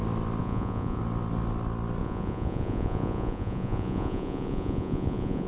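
Yamaha Sniper 155R single-cylinder engine running through an Akrapovic M1 exhaust at steady revs. About three and a half seconds in, the revs rise and then hold at a higher pitch.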